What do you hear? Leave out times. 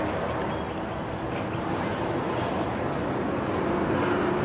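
Steady rumble of a freight train's cars rolling away on the rails, with pickup trucks driving across the level crossing.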